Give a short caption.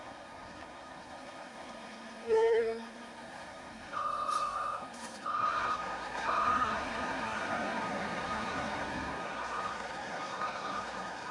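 Hyster H280XL forklift engine running as the truck drives and turns, with a couple of sharp knocks and a short hiss along the way.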